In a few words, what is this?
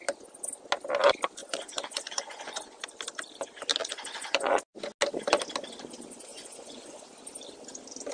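plastic panel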